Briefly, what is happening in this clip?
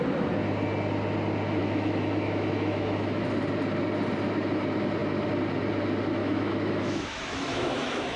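Boat travel lift's engine running with a steady low drone as it hoists a catamaran out of the water in slings.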